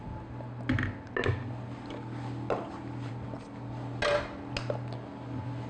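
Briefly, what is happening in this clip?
Metal cake pans clunking as they are set on and lifted off a kitchen scale and the counter, with a spatula scraping batter out of a mixing bowl. About six sharp knocks.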